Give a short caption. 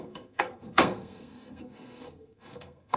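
Rip fence of a Makita 2708 table saw slid across the saw's table and over a new wooden zero clearance insert, in several short scraping, knocking strokes.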